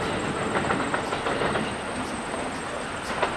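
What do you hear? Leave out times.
Kintetsu 22000 series electric train pulling away.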